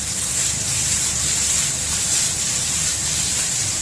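Sliced mushrooms sizzling in hot oil in a frying pan, under a steady low rumble.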